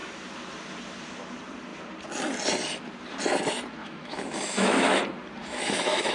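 A person slurping mazesoba noodles: four noisy slurps, the first about two seconds in.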